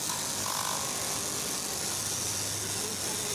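Electric straight-knife fabric cutting machine running steadily as its vertical reciprocating blade cuts through a deep stack of fabric plies, a constant motor hum.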